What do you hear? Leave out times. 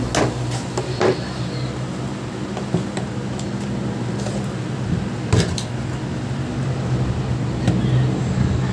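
Handling noise on a wooden table: scattered clicks and knocks as a screwdriver is picked up and a plastic laptop case is lifted and turned over.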